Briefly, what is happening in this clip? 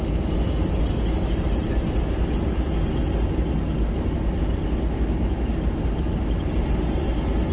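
Combine harvester running steadily while harvesting, heard from inside the cab: a constant low engine and threshing drone.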